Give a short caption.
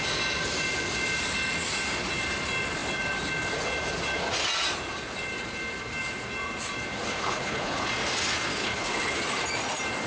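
Freight cars (gondolas, covered hoppers and tank cars) rolling steadily past on the rails, their wheels rumbling and clacking over the rail joints, with a few louder clanks. A steady high-pitched whine runs through the whole passage.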